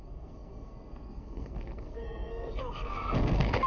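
Road and engine noise inside a moving car, growing louder; about two seconds in a car horn sounds briefly, then near the end comes a loud rough burst with a wavering squeal as the car swerves toward a crash.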